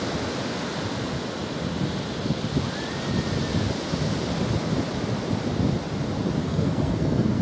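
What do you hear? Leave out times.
Sea surf breaking over rocks and washing up a sandy beach: a continuous rush of water that swells and eases as the waves come in.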